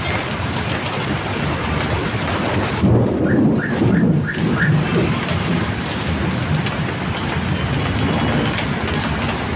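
Heavy rain pouring steadily. About three seconds in, a loud low rumble of thunder lasts around two seconds.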